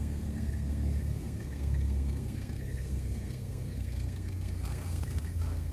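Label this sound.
car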